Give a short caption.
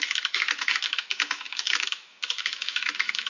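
Fast typing on a white mechanical keyboard.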